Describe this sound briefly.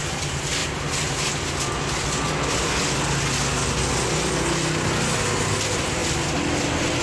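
Street traffic.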